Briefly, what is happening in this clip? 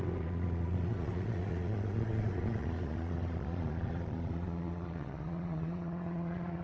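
A low-flying aircraft passing overhead.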